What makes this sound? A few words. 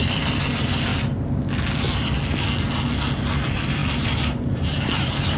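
cat toy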